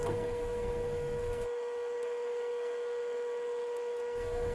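Steady, low-level electrical hum: one even tone with a few overtones above it. A faint click comes about a third of a second in, and the low background noise drops out for about two and a half seconds in the middle while the hum carries on. No machining sound.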